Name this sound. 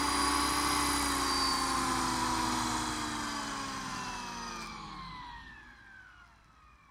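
RC helicopter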